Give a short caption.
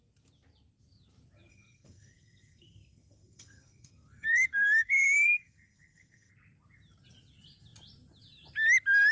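Female white-rumped shama calling.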